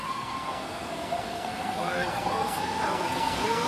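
BART train pulling into the platform, a high whine that slowly drops in pitch as it slows, over the rumble of the cars on the rails. Voices come in about halfway through.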